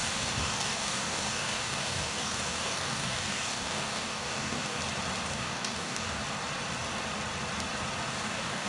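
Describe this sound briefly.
Spice paste sizzling in hot oil in a non-stick wok: a steady frying hiss, with a few faint taps of a silicone spatula as it is stirred.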